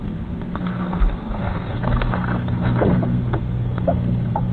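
A small crappie being reeled in on a spinning rod: soft irregular ticks from the reel and line, and small splashes at the water's surface, over a faint steady low hum.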